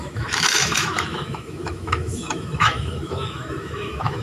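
Small hard-plastic parts of an RC truck being handled and pressed into place: a louder plastic scrape-and-click a little under a second in, then a few lighter clicks and rattles.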